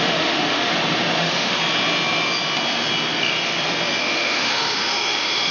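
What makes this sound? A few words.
table saw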